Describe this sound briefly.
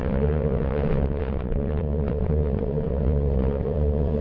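Wind rumbling steadily over the microphone of an action camera on a bicycle descending at about 50 km/h, with tyre noise on asphalt.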